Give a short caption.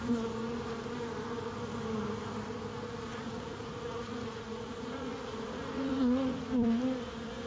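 Honey bees buzzing at the entrance of their hive.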